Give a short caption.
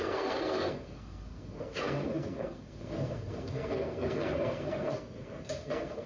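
A latex balloon being blown up by mouth.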